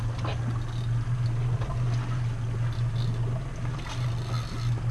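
Fishing boat's engine running steadily aboard the boat, a constant low drone with some water and hull noise over it.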